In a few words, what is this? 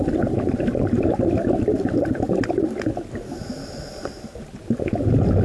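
underwater bubbles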